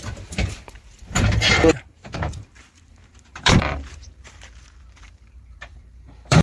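The glass cab door of a JCB 3DX backhoe loader being handled as the operator gets in. There are rustles and clunks, then a sharp bang about three seconds in and another near the end as the door shuts against the cab. The engine is not yet running.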